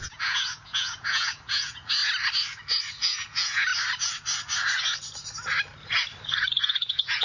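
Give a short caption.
Recorded bird-call lure played through loudspeakers wrapped in plastic bags on a mist-net pole: a dense stream of rapid, croaking chatter.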